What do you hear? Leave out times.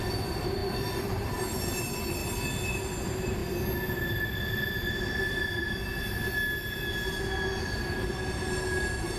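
Freight train cars rolling past: a steady low rumble of steel wheels on the rails.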